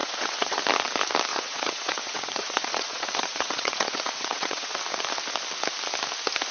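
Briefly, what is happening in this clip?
Steady rain falling, a dense patter of many close drops without a break.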